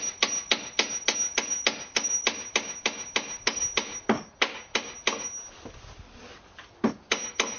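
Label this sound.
hammer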